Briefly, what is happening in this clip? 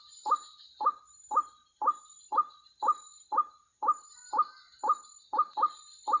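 White-breasted waterhen (ruak-ruak) calls.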